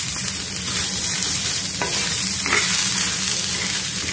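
Wooden spatula stirring and scraping sliced onion and garlic cloves across a hot iron tava, dry-roasting them without oil, over a steady hiss. A few light scrapes stand out about halfway through.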